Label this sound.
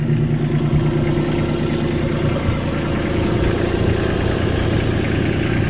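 tractor engine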